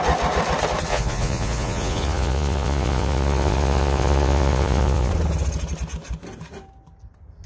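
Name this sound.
lawn tractor engine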